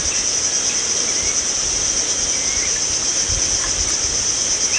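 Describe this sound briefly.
Steady high-pitched chorus of insects.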